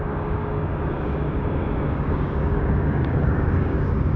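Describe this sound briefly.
Steady low rumbling noise of wind across the camera microphone, with a faint steady hum underneath.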